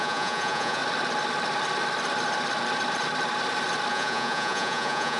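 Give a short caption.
Holbrook B13 lathe running at 800 RPM with two metal pieces forced together end to end for friction welding: a steady metal-on-metal rubbing with a whine that holds several steady tones.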